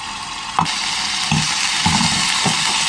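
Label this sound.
frying pan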